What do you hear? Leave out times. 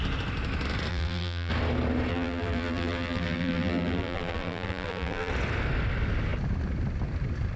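Tandem paramotor trike's engine and propeller running steadily in flight, mixed with heavy wind rush on the microphone.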